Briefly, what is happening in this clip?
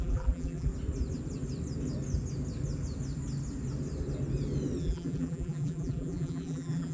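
Outdoor dusk ambience.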